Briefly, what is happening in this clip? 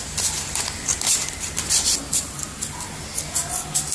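Scissors cutting through folded crepe paper: many faint, irregular snips.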